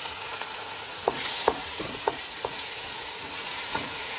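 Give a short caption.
Wooden spoon stirring and knocking against a stainless steel pot while chopped onion and garlic sizzle in oil.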